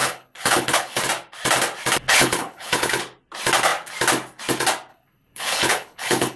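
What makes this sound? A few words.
air gun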